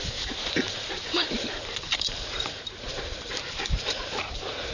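A Siberian husky panting, with scattered sharp clicks and rustles, the sharpest a quick cluster about two seconds in.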